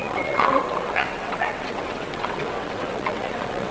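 Horses' hooves clopping on a hard road, a few irregular strikes, over indistinct crowd chatter.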